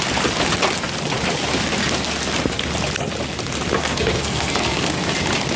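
Hail coming down onto a lawn of grass and dead leaves: a dense, steady patter of many small hits.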